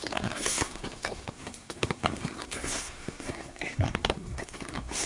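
Boston terrier puppy pawing and scrabbling at a person's legs: a busy run of quick scratches, claw clicks and rustles of cloth.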